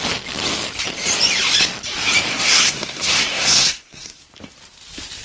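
Clear plastic stretch wrap being pulled off its roll and wound around a bandsaw's base: a loud, continuous crinkling rustle with a few squeaks that stops about four seconds in.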